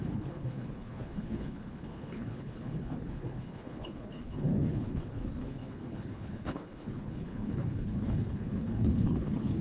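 Low, continuous thunder rumble over a steady hiss like rain, swelling about four and a half seconds in and again near the end.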